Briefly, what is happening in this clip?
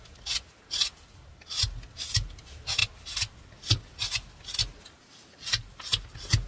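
Mora 122 carving knife slicing shavings off a basswood block.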